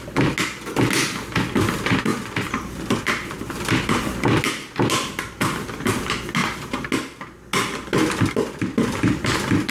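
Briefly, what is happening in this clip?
Rolling pin rolled back and forth over pizza dough on a wooden board, rubbing.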